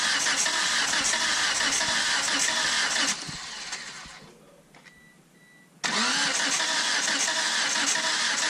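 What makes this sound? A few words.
starter motor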